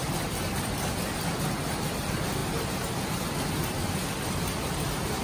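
Jacquard power looms running: a steady, dense mechanical clatter that does not let up.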